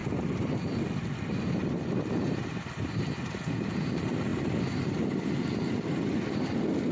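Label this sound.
vehicle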